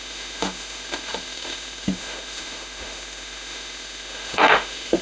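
A wooden rolling pin working soft dough on a table, giving a few light knocks, then a louder pair of knocks near the end.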